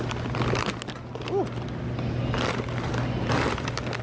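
Warehouse store background noise with a steady low hum, scattered clicks and two brief rustles of packages being handled while items are scanned.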